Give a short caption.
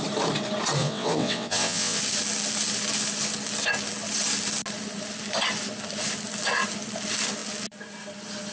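Strips of fish cake stir-fried in a frying pan.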